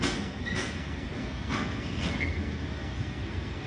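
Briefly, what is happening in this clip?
Freight train of high-sided open goods wagons passing close by: a steady low rumble with many sharp, irregular clacks of the wheels over the rail joints.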